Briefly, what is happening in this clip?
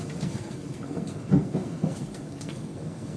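Electric train running, heard from inside the driver's cab: a steady low hum with irregular knocks and rattles.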